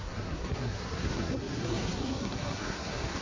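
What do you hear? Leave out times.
Wind buffeting the microphone with a steady rumble, over ocean surf breaking on the beach.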